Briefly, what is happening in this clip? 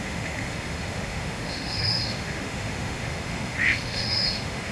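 Black swan cygnets peeping.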